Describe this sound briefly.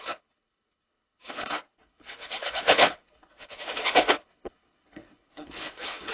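Cordless drill boring holes through plywood in a series of short separate bursts, its motor whine rising through each, with a few sharp knocks of wood being handled between them.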